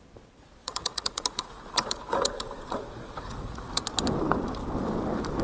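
A run of sharp, irregular clicks and ticks, then from about four seconds in a steadily growing rumble of a Cube Stereo mountain bike's tyres rolling down a dirt trail, with wind on the microphone.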